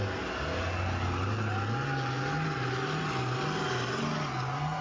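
Big mega-truck engines straining at full throttle against each other in a truck tug-of-war. The engine note holds low at first, then, about two seconds in, starts rising and falling in pitch roughly every half second as the trucks heave against the load.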